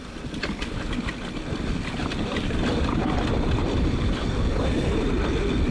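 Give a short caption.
Mountain bike riding over the trail: tyre rumble and rattle with noise on the microphone.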